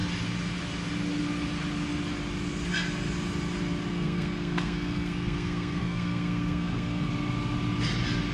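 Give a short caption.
Automatic corrugated cardboard baler running: its hydraulic power unit gives a steady, even hum.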